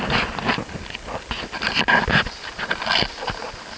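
Handling noise as a camera is passed from hand to hand: irregular knocks, clicks and crunchy rustles. The loudest is a sharp knock about two seconds in.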